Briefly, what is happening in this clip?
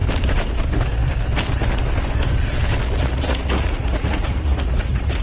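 Mountain bike ridden fast along a stony trail: a steady low rumble of wind on the microphone, with dense crackling and rattling from the tyres on gravel and the bike jolting over rough ground.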